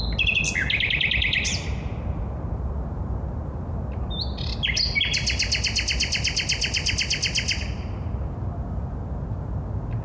Moabit, Berlin, Germany - Midnight nightingale, crystal clear
Berlin's nightingales are a joy to hear when coming home at night. Their songs from the dark interiors of parks, cemeteries, railway edges and playground bushes, are crystal clear even from a distance and they don't seem to mind if you approach more closely to listen. During late April and early May they are in full voice, particularly on warm nights.